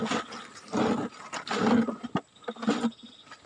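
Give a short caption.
Water splashing and sloshing as live snakehead fish are moved from a wet burlap sack into a plastic jerrycan of water, in two long bouts.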